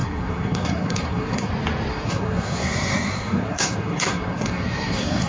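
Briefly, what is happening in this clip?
Light clicks and taps of a measuring spoon working in a small plastic paint cup.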